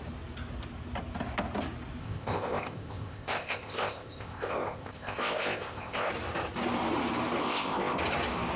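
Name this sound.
broom and bottles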